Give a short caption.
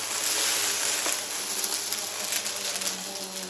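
Bissell upright vacuum cleaner running over a rug and sucking up a pile of confetti, the pieces rattling up through the nozzle.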